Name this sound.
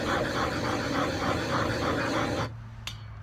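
propane torch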